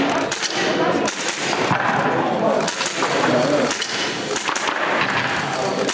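Airsoft pistol firing a string of sharp snapping shots, spaced unevenly from a fraction of a second to about a second apart, over voices talking in a large hall.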